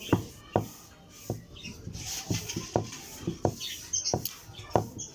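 Wooden rolling pin rolling out dough on a wooden board, with a run of short light knocks, about two a second, as the pin and board clack with each stroke.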